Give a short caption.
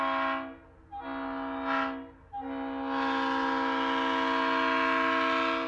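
1967 SL3LR three-chime locomotive air horn sounding a steady, loud chord in a series of blasts.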